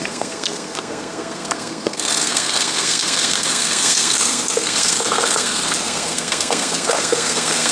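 Egg whites sizzling in a nonstick frying pan while a spatula scrapes and pushes them around the pan, with small scraping clicks. The sizzle gets louder about two seconds in.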